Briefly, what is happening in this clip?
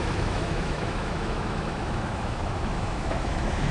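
Steady street traffic noise, with one vehicle passing close by.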